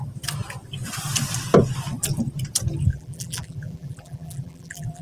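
Scattered small clicks, taps and drips from a wet fishing handline and tackle being handled, with one sharp knock about two seconds in, over a low steady hum.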